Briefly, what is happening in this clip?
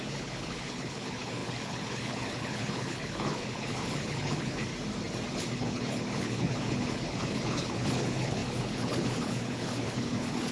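Cab noise of a Scania K320IA articulated bus under way: a steady engine and road rumble heard from the driver's seat.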